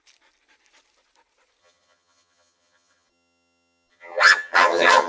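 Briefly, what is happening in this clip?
Belgian Malinois puppies at play.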